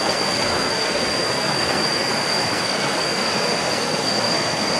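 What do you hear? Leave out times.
River rapids rushing over a flat rock shelf: a steady, unbroken noise of white water. A constant high-pitched tone runs above it.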